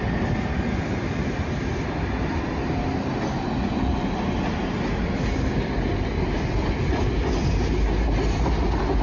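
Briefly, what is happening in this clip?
New Jersey Transit passenger train with an ALP-46 electric locomotive running through the station.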